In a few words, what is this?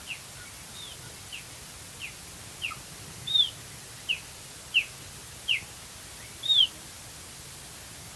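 bird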